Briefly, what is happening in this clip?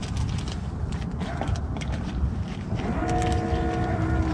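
Low wind rumble on the microphone.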